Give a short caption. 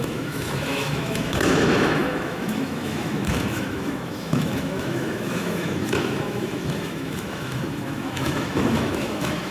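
Heavy thuds of a body falling onto tatami mats in aikido throws.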